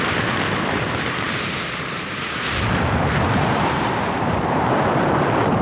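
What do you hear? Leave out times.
Wind rushing over the microphone of a moving vehicle, mixed with road rumble.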